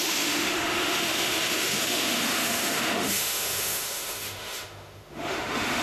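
Cardboard box being handled and shifted with gloved hands: a rubbing noise, loudest at the start, that drops away briefly about four and a half seconds in and then resumes.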